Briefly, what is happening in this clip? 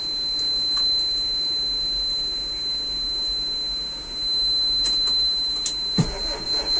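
JCB 3DX backhoe loader's diesel engine started with the key: a steady high beep sounds first.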